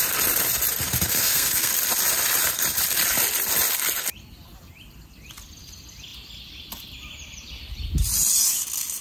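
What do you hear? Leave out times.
Aluminium foil crinkling and rustling in stretches as it is folded and pressed around food by hand.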